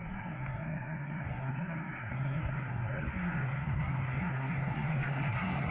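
Engines of Land Rover 4x4s crawling along a dirt track: a steady low hum that grows gradually louder as they approach.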